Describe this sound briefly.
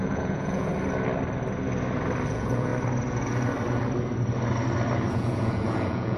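Large helicopter with a six-bladed main rotor flying overhead: a steady low drone of rotor and turbine that holds an even level throughout.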